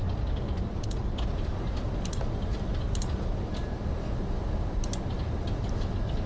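Sparse sharp clicks of a computer mouse, some in quick pairs, over a steady low background hum.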